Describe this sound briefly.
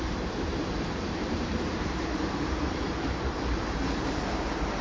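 Freight train's tank cars and a covered hopper rolling past, a steady rolling noise of wheels on rail, mixed with the tyre noise of cars passing on the road close by.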